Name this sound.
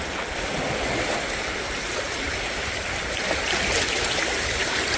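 ocean waves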